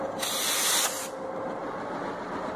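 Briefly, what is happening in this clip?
Diesel-electric locomotives idling steadily with a held engine drone.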